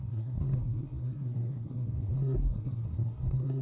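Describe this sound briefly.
Steady low rumble.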